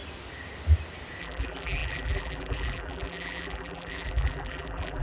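Outdoor ambience: irregular low rumbling and a sharp low thump about a second in, typical of wind buffeting the microphone, over a faint steady high tone and a few faint chirps about two seconds in.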